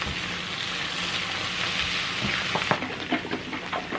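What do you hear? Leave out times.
Mushrooms frying in butter in a nonstick skillet, sizzling and crackling steadily.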